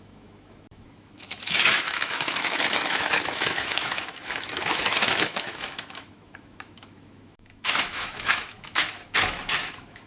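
Parchment baking paper crinkling and rustling as a baked crust is peeled off it and turned over. A long, loud rustle starts about one and a half seconds in, and later comes a run of sharp, separate crackles.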